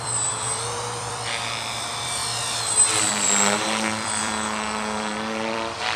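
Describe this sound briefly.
Align T-Rex 450 Pro electric flybarless RC helicopter flying aerobatics: the whine of its motor and rotors rises and falls in pitch as it manoeuvres.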